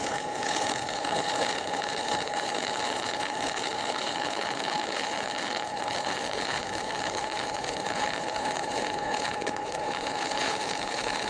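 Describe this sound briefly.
MIG/MAG welding arc from a 500-amp semiautomatic welder under argon–CO2 shielding gas, running a continuous bead at high voltage: a steady, even hiss with a constant high tone over it.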